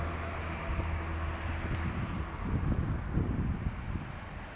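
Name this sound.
machine hum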